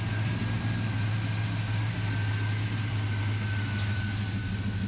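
GM LS3 6.2-litre V8 idling steadily, nice and smooth, with a faint steady high whine above the low engine hum.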